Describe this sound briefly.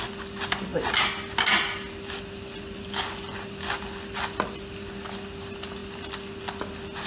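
A kitchen knife cuts a head of cabbage on a plastic cutting board.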